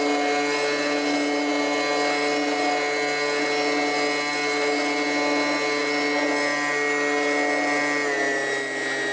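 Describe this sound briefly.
Brushless Axi electric motor in an RC Stingray model submarine running steadily, a mechanical whine that holds one pitch.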